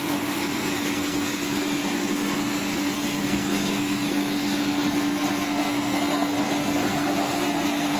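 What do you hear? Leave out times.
PET bottle recycling line running: electric-motor-driven conveyors and machinery giving a steady machine drone with one constant pitch.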